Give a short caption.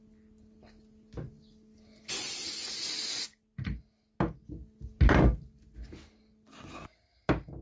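Hand work on a bench as MDF squares are glued and pressed onto an oak board.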